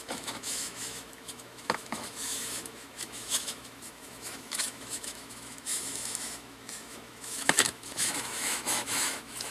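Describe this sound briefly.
Bone folder rubbing and scraping across cardstock on a cutting mat in repeated irregular strokes, mixed with paper panels sliding and being handled.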